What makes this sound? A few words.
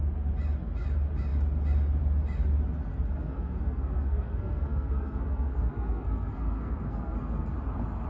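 crow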